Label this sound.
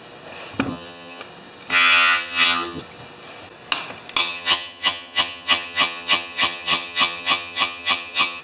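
hand pump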